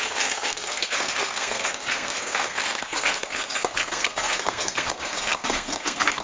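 A small audience applauding, many hands clapping steadily.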